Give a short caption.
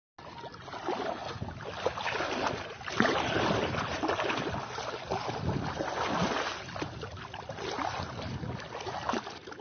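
Water sloshing and splashing as a person wades through knee-deep paddy water and works his hands in it.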